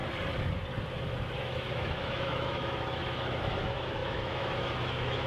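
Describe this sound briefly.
An approaching freight train led by a 2050 class diesel locomotive, its engine a steady low drone.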